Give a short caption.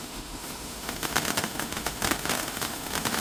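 Handheld ice sparkler burning: a continuous spray of sparks, hissing with dense crackling.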